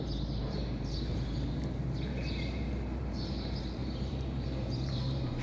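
Pressure washer at work on a tiled floor: a steady hiss of water with a low machine hum that comes in about one and a half seconds in and stops near the end. Short high-pitched sounds repeat roughly once a second over it.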